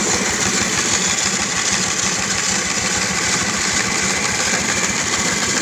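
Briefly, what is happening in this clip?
Homemade wooden-framed bandsaw running steadily, its motor and blade making an even hum with a rapid, regular pulsing.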